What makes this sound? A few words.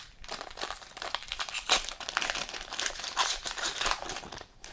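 card pack wrapper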